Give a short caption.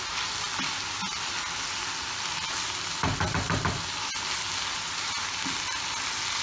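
Minced meat with peppers and tomato paste sizzling in a frying pan, stirred with a wooden spoon.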